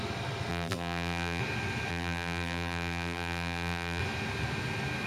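8 kW diesel air heater running at its maximum setting: a steady rumble of its burner and blower, with a faint high whine that joins about a second in. A single sharp click about half a second in.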